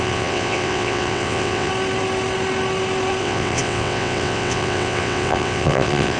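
Steady low electrical hum. A few light clicks and taps come near the end.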